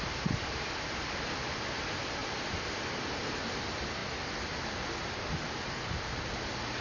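Steady outdoor hiss with no duck calls, and a short low bump of wind on the microphone about half a second in.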